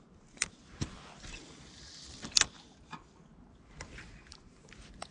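A few sharp, scattered clicks and light handling noise from a spinning rod and reel being worked during a cast, the loudest click about two and a half seconds in.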